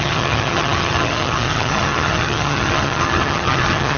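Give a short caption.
Kubota DC-70G combine harvester's diesel engine running steadily with a strong low hum as the machine is driven on its rubber tracks.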